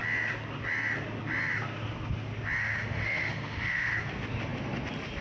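A crow cawing six times: three caws about half a second apart, a short pause, then three more.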